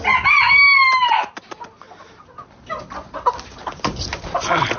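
A rooster crows once, a single call of a little over a second that sags in pitch at the end. A few sharp clicks follow, then chickens cluck and scuffle, building toward the end.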